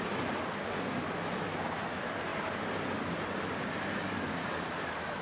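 CrossCountry Voyager diesel multiple unit passing through at speed: a loud, steady rush of train noise over the low drone of its underfloor diesel engines, easing slightly near the end as it clears the platform.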